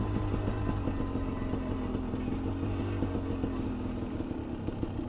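KTM 300 two-stroke motorcycle engine running at a fairly steady speed while the bike rides through flood water, with a steady rushing hiss over the engine note.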